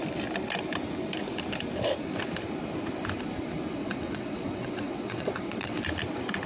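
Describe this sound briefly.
Plastic LEGO pieces clicking and tapping as they are handled and pressed onto a model locomotive's body: irregular sharp clicks.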